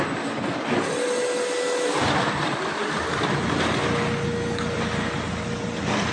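Plastic injection moulding machine running in production: a steady mechanical whir and hiss, with a faint whine that comes in about a second in and again from about four seconds.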